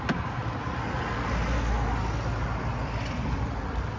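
Road traffic noise: a steady low rumble of motor vehicles that swells about one and a half seconds in, with one sharp click near the start.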